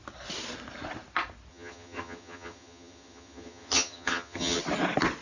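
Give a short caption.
Plastic Lego base plates being handled: scattered clicks and knocks with short bursts of rustling.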